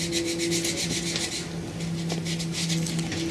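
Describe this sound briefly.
Sandpaper rubbed by hand in quick short strokes along the edges of a small wooden tau-cross blank, smoothing edges left rough from sawing.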